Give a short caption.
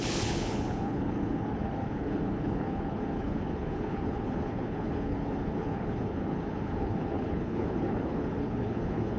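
New York City subway car heard from inside.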